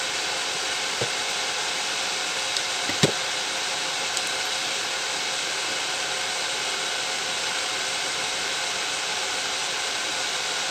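A steady, even hiss like a fan running, with a few faint clicks and one sharper tap about three seconds in.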